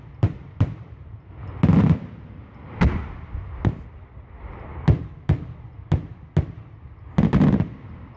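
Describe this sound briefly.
Daylight aerial firework shells bursting overhead in an irregular series of sharp, loud bangs, some single and some in quick clusters.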